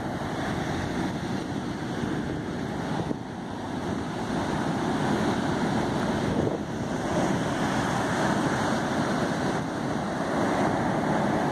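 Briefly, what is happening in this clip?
Ocean surf breaking and foam washing up a black sand beach.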